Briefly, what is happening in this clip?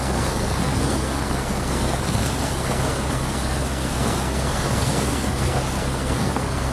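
Bow wave of a sailing yacht under way, water rushing along the hull, with wind on the microphone and a steady low hum underneath.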